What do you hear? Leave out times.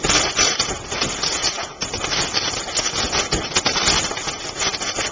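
Soft Coated Wheaten Terrier's claws clattering fast on a tile floor as it spins and scrambles about: a dense, uneven run of clicks.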